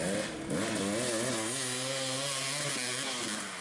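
Dirt bike engine revving, its pitch wavering up and down. It dips briefly about half a second in, then is held at high revs and eases off near the end.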